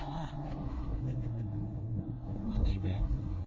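A jet boat's inboard engine runs hard under way, its note dipping and shifting in pitch. The sound cuts off suddenly just before the end.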